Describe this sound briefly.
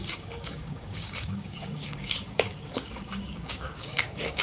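Close-up eating sounds of a person eating rice and fried food by hand: chewing and crunching bites, with many small sharp mouth clicks and smacks, and fingers mixing rice on a brass plate.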